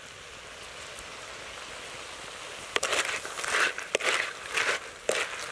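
Crab curry sizzling in a clay pot. About two and a half seconds in, a wooden spatula starts stirring it, scraping and knocking against the clay roughly once a second.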